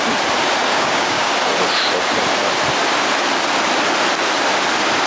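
Fast river rushing through a rapid: a steady hiss of white water over rocks.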